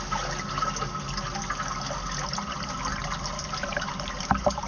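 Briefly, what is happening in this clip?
Water gushing and splashing into a wire EDM's work tank as it floods around the fixtured part.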